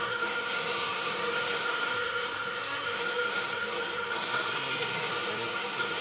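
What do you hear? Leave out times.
Homemade CNC lathe running and turning a Morse taper on a metal bar under flood coolant: a steady machine whine of several held tones over a hiss of coolant and cutting.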